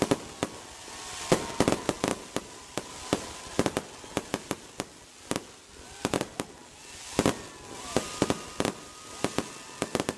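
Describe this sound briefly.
Fireworks going off.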